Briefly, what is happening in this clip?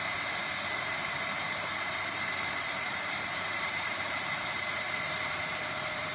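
Canister vacuum cleaner motor running steadily, a constant high whine over rushing air, with its exhaust vent partly covered by a sheep's mouth.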